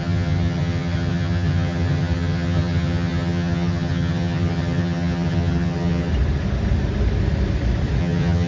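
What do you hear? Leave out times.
Low, steady rumble of car engines and tyres on a ferry's enclosed car deck, heard from inside the cabin of a car creeping forward in a queue.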